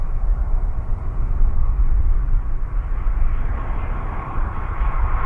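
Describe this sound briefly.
Airbus A320 airliner on final approach, its jet engine noise growing steadily louder as it nears.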